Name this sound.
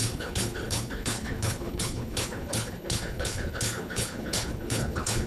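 hammer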